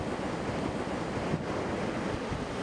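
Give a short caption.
Rough storm surf breaking and washing up a sandy beach, a dense steady rush of water with wind buffeting the microphone.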